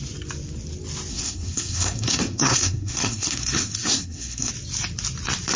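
Plastic packaging wrap crinkling and crackling as it is handled, in a quick run of sharp crackles from about two seconds in.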